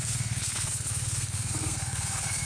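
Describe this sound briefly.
An engine running steadily in the background as a low droning hum.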